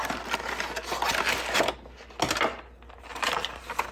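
Handling of product packaging: a cardboard box being opened and a clear plastic clamshell pack and paper leaflet pulled out. The crinkling and rustling comes with irregular small clicks and taps.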